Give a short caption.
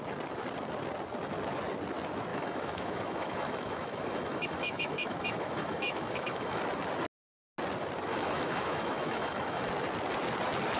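Steady wind rushing over the microphone mixed with road and motor noise from a moving motorcycle.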